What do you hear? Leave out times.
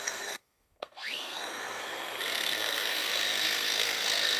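Angle grinder with a grinding wheel grinding down the weld beads around bolt heads on steel tube, smoothing them for another weld. A steady high motor whine sits over the rasp of the wheel on the metal.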